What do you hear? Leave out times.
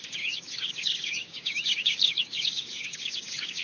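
A flock of sparrows chirping continuously, many quick overlapping chirps with no pause: a sparrow call of the kind played as a lure to draw sparrows in.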